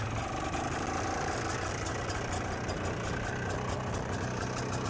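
Polaris Trail Blazer 250's single-cylinder two-stroke engine idling steadily, with a fast even pulse.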